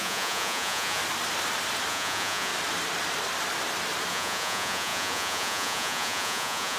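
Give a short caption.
Lionel O-gauge toy trains running on three-rail tinplate track: a steady rushing noise of wheels and motors.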